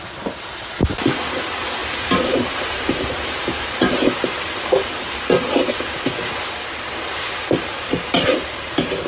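Meat and onions sizzling in a steel wok over a wood fire, stirred with a metal ladle that clicks and scrapes against the pan at irregular intervals. The loudest sound is a sharp knock about half a second in, after which the sizzling grows louder.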